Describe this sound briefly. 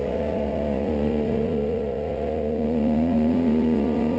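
HQ Holden race car's six-cylinder engine heard from inside the cabin under racing load, its note climbing slowly in pitch through each long stretch.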